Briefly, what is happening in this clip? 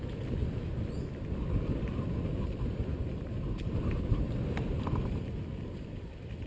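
Mountain bike rolling over a bumpy dirt trail: a steady rumble of wind on the microphone and tyres on dirt.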